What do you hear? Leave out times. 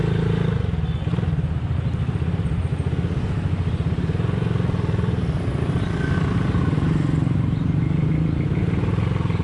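Motorcycle engine running under way, heard from the rider's seat.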